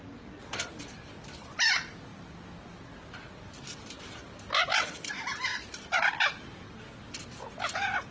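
Maroon-fronted parrots giving a string of short, rough calls and chatter. The loudest call comes about two seconds in, a burst of several calls falls in the middle, and one last call comes near the end.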